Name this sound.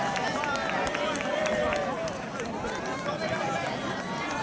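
crowd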